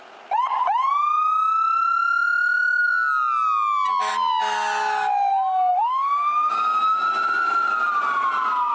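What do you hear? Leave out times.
Fire rescue truck's siren wailing.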